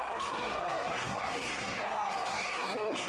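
Basketball game sound in a large gym: sneakers squeaking on the hardwood court in short, pitch-bending chirps, the ball bouncing, and a steady hubbub of crowd voices.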